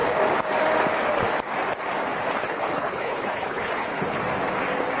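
Large audience applauding steadily, many people clapping together.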